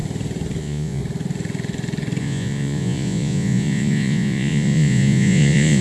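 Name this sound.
go-kart engine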